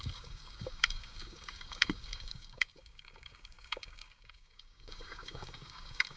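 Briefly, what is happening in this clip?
Underwater sound while snorkelling over a coral reef: water moving and gurgling under a steady crackle of small clicks.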